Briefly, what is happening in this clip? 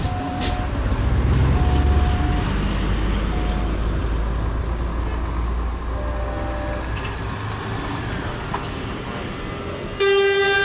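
Convoy lorries passing with their diesel engines running, the rumble swelling as one goes by close.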